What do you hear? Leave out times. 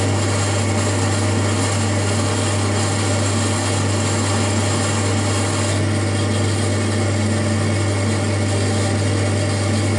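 Shimpo RK10 potter's wheel motor running with a steady hum and hiss as the wheel head spins at speed.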